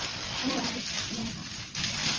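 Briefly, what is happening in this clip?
Clear plastic flower wrapping crinkling and rustling as hands sort through cut flower stems lying on it, in several stretches with short pauses between.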